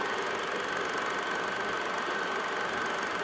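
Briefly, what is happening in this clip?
Steady mechanical running noise of a film projector, an even whir with a constant high-pitched whine, heard in place of any game sound on the old silent football film.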